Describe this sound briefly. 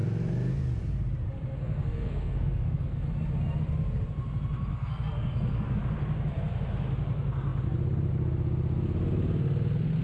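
Motorcycle engine running while riding in city traffic, heard close from a camera mounted on the bike.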